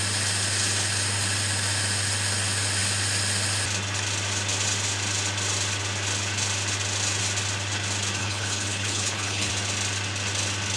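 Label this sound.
lathe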